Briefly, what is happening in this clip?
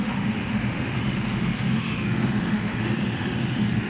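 Breaded fish fillets sizzling steadily as they shallow-fry in hot oil, still browning on the first side, over a steady low hum.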